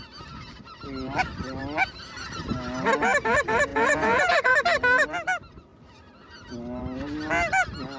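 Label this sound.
goose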